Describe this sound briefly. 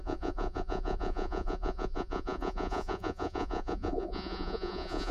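Spirit box app on a phone sweeping through FM radio frequencies.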